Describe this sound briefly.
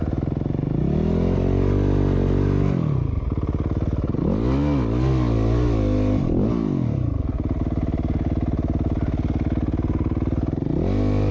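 Yamaha YZ250F dirt bike's 250 cc single-cylinder four-stroke engine running and revving up and back down in short bursts, over and over.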